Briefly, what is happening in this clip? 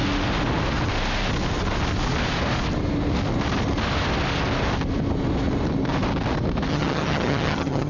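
BMW S1000R inline-four engine running at road speed under heavy wind rush on the helmet microphone. Later the engine note drops and climbs back as the throttle is rolled off and reopened.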